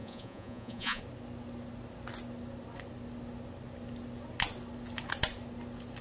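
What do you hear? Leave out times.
A small glass dropper bottle being handled, fingertips picking at its cap and neck.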